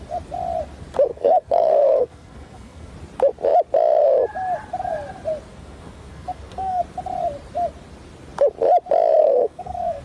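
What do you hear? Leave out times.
Spotted dove cooing.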